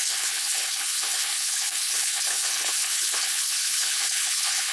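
Sliced carrots, onion and garlic frying in hot oil in a pan: a steady sizzle with small scattered crackles.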